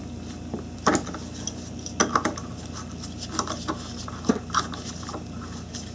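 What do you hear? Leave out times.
Worn radiator cooling fan motor from a 1994–97 Honda Accord spun by hand, its bad bearings giving a rhythmic rattle that fades as the fan coasts down.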